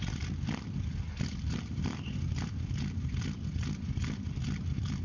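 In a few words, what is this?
car engine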